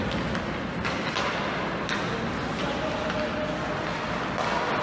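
Game-day noise: a steady murmur of indistinct voices with a few sharp knocks and clacks from play, one louder clack about three-quarters of the way through.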